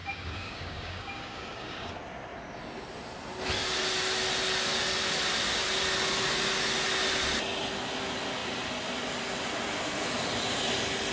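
iRobot Roomba robot vacuum starting its cleaning run: at first only faint motor noise, then about three and a half seconds in its vacuum motor and brushes come up to full with a steady hum under a hissing rush. The hiss eases a little about seven and a half seconds in as it keeps running.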